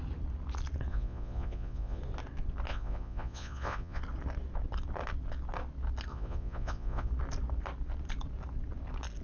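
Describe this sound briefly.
A person biting into and chewing crunchy food, with irregular crisp crackles and clicks throughout.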